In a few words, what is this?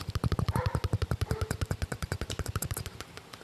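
tapping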